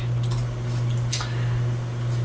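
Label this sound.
computer mouse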